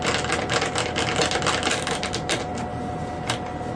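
Screwdriver driving a wing-mounting screw into the plastic wing root of a foam RC jet: a run of rapid clicks that thins to a few single clicks after about two and a half seconds.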